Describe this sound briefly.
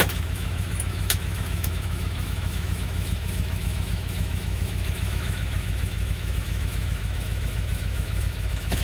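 1967 Chevrolet Chevelle SS engine idling steadily.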